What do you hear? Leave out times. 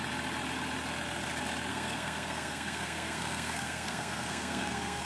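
Massey Ferguson 9500 Smart tractor's diesel engine running steadily under load while it drives a Lemken flail mulcher chopping soft green crop leaves.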